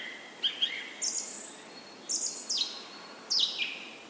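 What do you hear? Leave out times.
Birds calling.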